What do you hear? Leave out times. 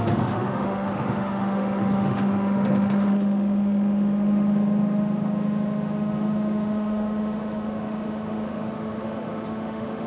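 BMW E92 M3's V8, fitted with a Fabspeed resonated X-pipe, Fabspeed high-flow catalytic converters and an Agency Power exhaust, droning steadily at highway cruise, heard inside the closed cabin with tyre and road noise.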